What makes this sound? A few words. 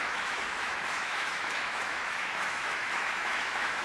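applause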